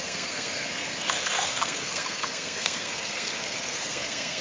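A hooked fish splashing in the shallows as it is hauled to the bank on a hand line, with a short burst of splashing about a second in, over a steady outdoor hiss.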